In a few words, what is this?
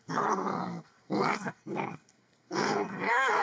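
dog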